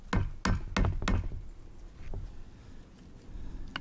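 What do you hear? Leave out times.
Hammer striking a screwdriver held against the C-clips on a Toyota driveshaft's U-joint bearing caps to knock them off.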